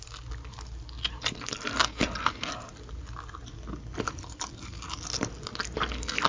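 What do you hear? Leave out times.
Close-miked chewing and crunching of spicy mixed noodles with young-radish and chive kimchi, dense wet mouth clicks throughout.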